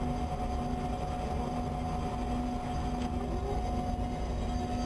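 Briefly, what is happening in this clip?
Amada HFA 400 CNC horizontal band saw running, a steady whine with a lower hum over machine noise as its saw head feeds down.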